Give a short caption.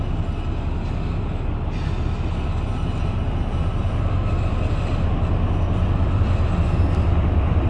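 MÁV class 418 (M41) diesel-hydraulic locomotive's engine running steadily as it approaches.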